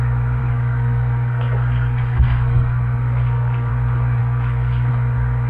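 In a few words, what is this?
electrical hum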